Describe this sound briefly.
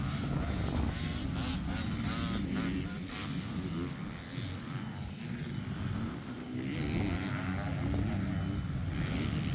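Several four-stroke motocross bikes revving on a dirt track, engine pitch rising and falling as riders accelerate, shift and back off.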